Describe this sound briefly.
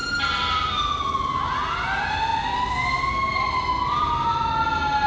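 Several sirens wailing over one another, each rising and falling slowly in pitch.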